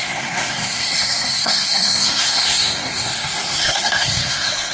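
Propane cylinder-top burner hissing steadily under a covered pot of buckwheat, with a few light clicks about one and a half and three and a half seconds in.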